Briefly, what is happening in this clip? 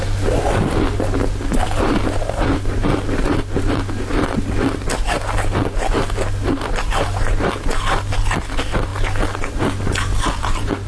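Close-miked eating: biting and chewing a bendy, translucent yellow food sheet. The result is a dense, continuous run of wet crackles, crunches and mouth clicks with no pauses.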